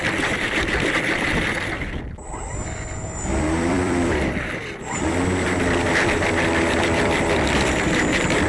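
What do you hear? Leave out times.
RC plane's motor and propeller running at high power, heard close up from an onboard camera as the plane taxis on ski-fitted undercarriage over snow.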